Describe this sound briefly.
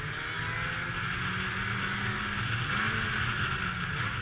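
2002 Ski-Doo MX Z two-stroke snowmobile engine running at trail speed.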